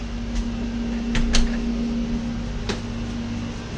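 A steady low mechanical hum, with a low rumble underneath. Two sharp knocks come about one and a half seconds in and another near three seconds.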